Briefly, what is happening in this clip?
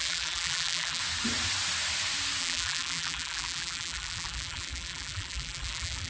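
Tilapia pieces deep-frying in a pan of hot oil, just put in: a steady sizzle with foamy bubbling.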